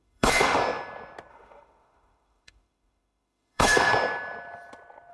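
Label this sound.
pistol shots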